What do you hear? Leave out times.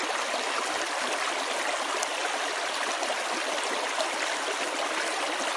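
Shallow mountain river babbling and splashing over rocks close by: a steady, even rush of water.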